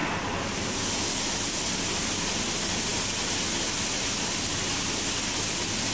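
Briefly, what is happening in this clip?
Robotic paint spray booth running: a steady rushing hiss of air and spray.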